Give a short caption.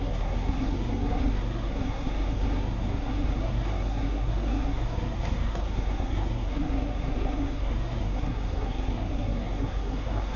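Small Honda motorcycle engine running steadily under way, with wind rumbling on the microphone.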